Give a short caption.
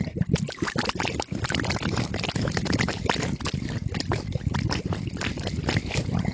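Water pouring and trickling into a plastic L.O.L. Surprise capsule, with a close, dense crackle of bubbles as the fizzing contents foam up pink.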